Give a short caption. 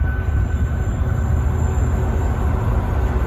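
CBH grain train's diesel locomotives approaching, a low engine rumble that grows steadily louder as the train nears.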